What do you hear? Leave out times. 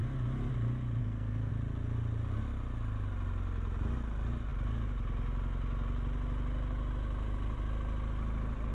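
BMW R1200GS Adventure's boxer-twin engine running under way, heard through a microphone inside the rider's helmet.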